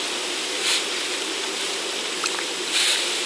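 Two short splashy swishes of a hooked carp being handled in shallow water, about a second in and again about three seconds in, over a faint steady background hum.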